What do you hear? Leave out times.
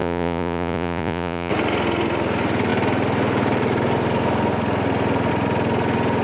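The engine of a 1970 Sears Suburban 12 garden tractor running steadily while the tractor drives and maneuvers with its front loader.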